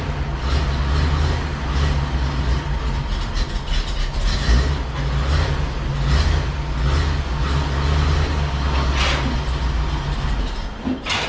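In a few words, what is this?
jeep engine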